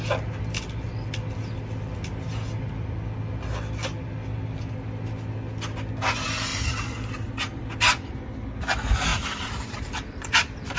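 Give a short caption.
Metal putty knife scraping over a cement-plastered wall in repeated strokes, spreading white putty.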